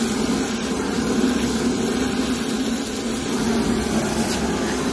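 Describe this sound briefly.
Oxy-fuel gas torch burning with a steady hiss as its flame heats a metal workpiece for brazing.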